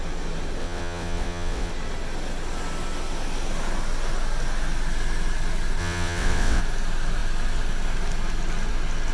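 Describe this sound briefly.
Automatic car wash sprayers drenching the car's glass and body, a steady hiss and patter of water heard from inside the cabin.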